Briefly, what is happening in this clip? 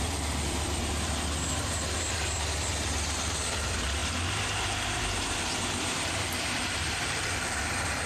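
Homemade rice combine harvester engine running with a steady low drone.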